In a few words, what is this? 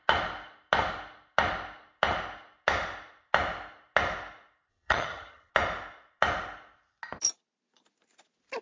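hammer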